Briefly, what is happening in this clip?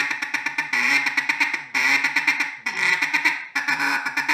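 Mallard duck call blown in a feed chuckle: fast, drawn-out runs of clucking ticks with half stutter quacks mixed in, imitating a hen chattering as she feeds.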